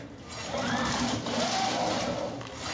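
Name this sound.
machine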